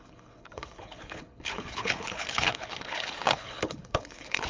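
Trading-card packs and their cardboard box being handled: irregular rustling and scraping as foil packs are lifted out of the box, with a few sharp taps, starting about one and a half seconds in.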